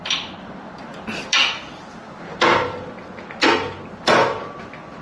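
Metal clinks and knocks from a motorcycle exhaust end cap being worked into the muffler tip to line up its bolt holes. There are about five separate sharp knocks, roughly a second apart, and some ring briefly.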